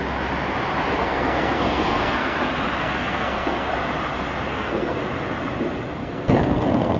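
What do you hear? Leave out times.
Vintage trams and a small truck running along a street with tram tracks: a steady traffic rumble that swells as the vehicles draw near.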